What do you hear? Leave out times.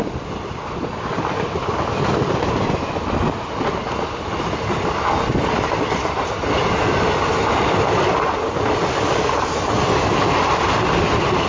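Indian Railways WAP-4 electric locomotive and its rake of ICF passenger coaches passing close by at speed: a steady rumble with the clickety-clack of wheels over rail joints as the coaches roll past.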